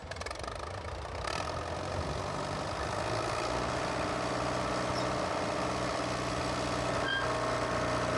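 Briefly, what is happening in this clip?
Allis-Chalmers WD tractor's four-cylinder engine starting up and settling into a steady run.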